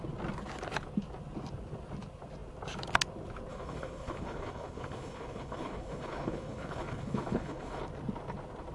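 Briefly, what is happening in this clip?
Car cabin noise while driving slowly over a rough dirt track: a steady low rumble from the engine and tyres, with occasional sharp knocks and rattles as the car jolts over ruts.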